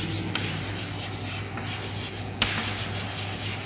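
Chalk writing faintly on a chalkboard: soft scratching with a few light taps, one sharper tap a little past halfway, over a low steady hum.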